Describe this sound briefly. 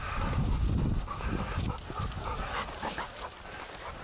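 A dog close by, panting and whining faintly as it scrambles over rock.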